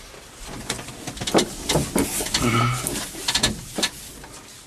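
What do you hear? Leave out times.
Irregular knocks, clicks and rustling of a licence plate and clothing being handled inside a tractor cab as the plate is pushed in under a rubber seal.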